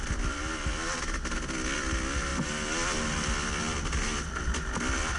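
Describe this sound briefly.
Yamaha YZ250 two-stroke single-cylinder dirt bike engine, heard from the rider's camera, revving up and down constantly as the throttle is worked over rough trail, with heavy rumble underneath.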